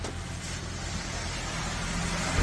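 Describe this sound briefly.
A motor vehicle's engine running steadily.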